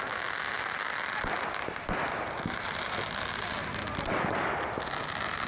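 Fireworks going off: a steady hiss of burning fireworks, broken by sharp bangs and pops at irregular moments.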